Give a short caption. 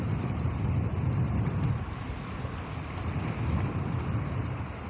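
Tourist boat's engine running steadily, mixed with wind buffeting the microphone and the sea.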